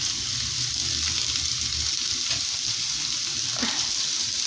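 Boiled potato chunks sizzling steadily in melted butter in a hot frying pan.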